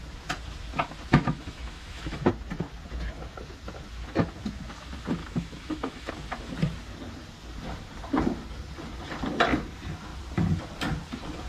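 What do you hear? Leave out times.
Irregular clicks and knocks of hands working in a car's engine bay, working the brake master cylinder and ABS module assembly loose and lifting it out.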